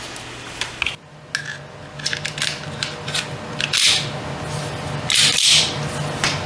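Metallic clicks and clacks of a homemade sheet-metal .25 ACP pistol's slide being racked by hand, cycling rounds through with no firing pin fitted to test feeding and ejection. Two of the clacks, near the middle, are louder than the rest.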